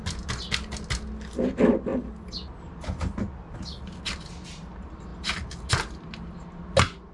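Drive-side Hollowtech crank and chainring being worked out of the bottom bracket by hand: a string of light metallic clicks and knocks, with two sharper knocks near the end.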